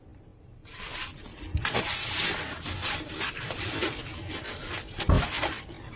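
Kitchen paper towel rustling and crinkling as it is rubbed over a guava to dry it. A few dull knocks of the fruit against a wooden cutting board come through, the strongest about five and a half seconds in.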